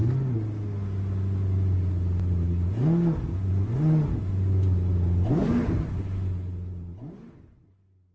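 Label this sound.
engine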